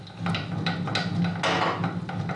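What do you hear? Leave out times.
Clunks and rattles from inside a sliding panel saw as the blade cover and blade area are handled.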